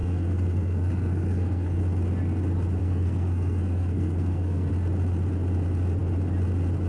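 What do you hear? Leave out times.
Cabin noise in a McDonnell Douglas MD-88 near its rear-mounted Pratt & Whitney JT8D turbofans during descent: a steady, loud low drone with airflow hiss over it.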